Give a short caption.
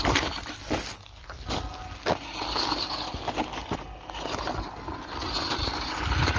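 WPL D12 1/10-scale RC kei truck driving over loose gravel and dirt, its tyres crunching and crackling on the stones.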